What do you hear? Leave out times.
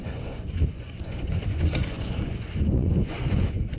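2003 Intense Tracer full-suspension mountain bike rolling downhill over dirt and rock, its tyres rumbling and the bike rattling, with irregular knocks as it drops over rocks.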